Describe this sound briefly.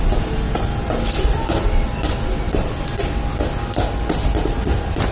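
A toddler playing with a plastic ball on a concrete yard: scattered light taps and clicks.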